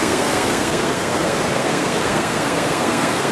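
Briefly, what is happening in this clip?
Glacial river torrent rushing over boulders in a narrow rock gorge: a steady, unbroken rush of white water.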